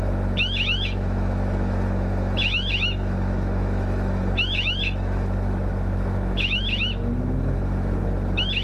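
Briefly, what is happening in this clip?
Rally car engine idling steadily, heard from inside the cabin.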